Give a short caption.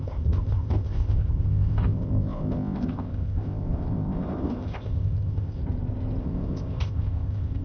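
Subaru Impreza WRX STI's turbocharged flat-four heard from inside the cabin under hard driving, revving up and falling back repeatedly through gear changes. Many sharp clicks and knocks of stones and mud striking the body and underside.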